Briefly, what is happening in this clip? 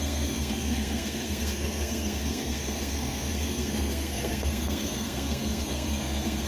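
Coleman 533 pressurized gasoline stove burning with a steady, rumbling roar, its flame still tall and yellow while the burner warms up.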